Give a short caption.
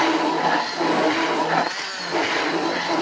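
Braun immersion hand blender running in a tall plastic beaker, blending frozen bananas and milk into a milkshake.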